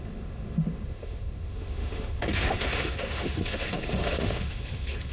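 Ice crunching and cracking: a sudden loud crash about two seconds in, trailing off into a couple of seconds of crackling and clinking.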